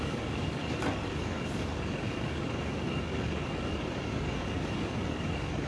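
Steady machinery hum in a print shop: a low rumble with a thin, steady high-pitched whine over it.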